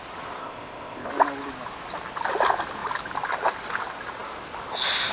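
A hooked fish splashing at the surface among floating water hyacinth as it is reeled in close to the bank, with a run of irregular splashes through the middle.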